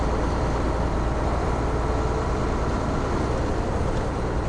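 Semi-truck's diesel engine and tyre noise from inside the cab while driving along a town road, a steady low drone with no changes.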